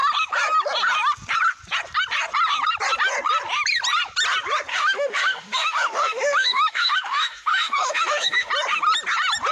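A pack of dogs barking and yapping over one another without pause, as they bay a tegu lizard they have surrounded.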